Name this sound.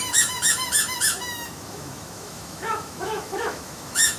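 squeaky toy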